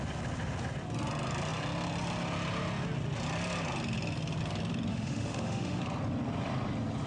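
Off-road vehicle engine running steadily under load as a pickup truck drives through a deep, water-filled mud pit, over a hiss of splashing water. The sound changes abruptly about half a second in.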